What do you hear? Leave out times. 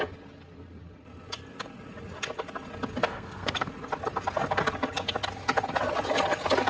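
Plastic bottles crackling and crunching under a car tyre, with many sharp clicks.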